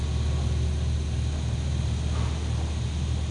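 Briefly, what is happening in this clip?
A low, steady engine rumble.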